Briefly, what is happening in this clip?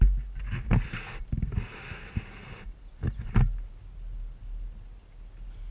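Thumps and knocks on an aluminum boat hull as an angler shifts his weight and kneels at the gunwale to land a hooked walleye.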